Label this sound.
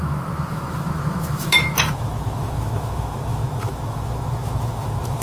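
meat kneading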